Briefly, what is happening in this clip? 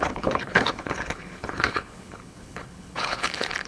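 Clear plastic packaging bags crinkling and crackling as boxed accessories are handled.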